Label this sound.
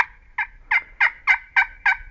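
turkey call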